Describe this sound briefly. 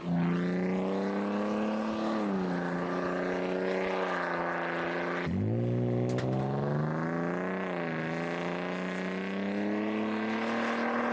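Toyota Tundra TRD Pro's twin-turbo V6 through a Carven cut-and-clamp muffler and resonator-free TRD axle-back exhaust, accelerating hard with a deep, throaty note that climbs in pitch, drops at a gear change and climbs again.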